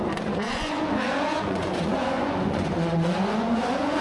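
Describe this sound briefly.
A car's engine revving hard up and down again and again while it is drifted, with its tyres screeching.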